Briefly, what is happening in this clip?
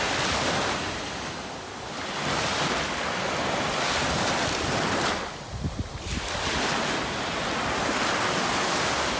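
Small surf waves breaking and washing up a sandy beach.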